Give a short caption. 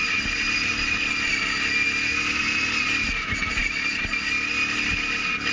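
Racing ride-on lawn mower's engine running hard at high revs, heard from on board the mower. Its pitch sags and picks up again a few times as the throttle is eased and reapplied.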